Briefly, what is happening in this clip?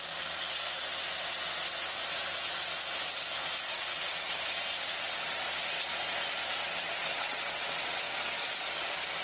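Tractor engine running steadily under load as it pulls a chisel cultivator through the soil, with a steady hiss over the engine hum.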